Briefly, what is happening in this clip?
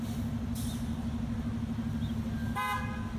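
MBTA commuter rail train horn sounding several blasts as the train approaches.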